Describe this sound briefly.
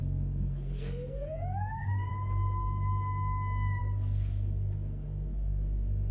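Ambient sound-design score: a steady low drone.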